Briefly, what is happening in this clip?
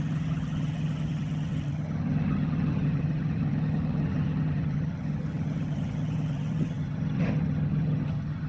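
Craftsman GT6000 garden tractor's engine running steadily as the tractor drives and pushes snow with its front plow blade.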